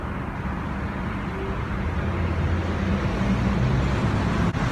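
City street traffic, with a motor vehicle's engine running low and steady, growing louder about one and a half seconds in.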